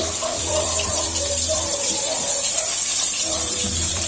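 Meat sizzling steadily in oil in a wok over a wood fire, an even hiss.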